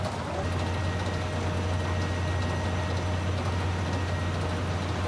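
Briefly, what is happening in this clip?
Hammel VB750DK twin-shaft waste shredder running with little material in it.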